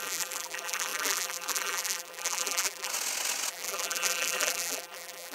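Colored pencil shading on paper: a faint scratchy rubbing in runs of strokes, broken by short pauses, that stops about four and a half seconds in.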